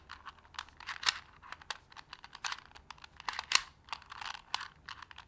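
Plastic 2x2x2 Rubik's-type cube having its layers turned quickly by hand: a rapid, irregular run of clicks and clacks.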